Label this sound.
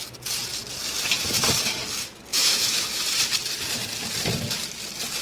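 plastic bag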